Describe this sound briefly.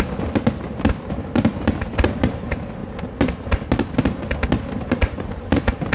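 Fireworks display in a rapid-fire barrage.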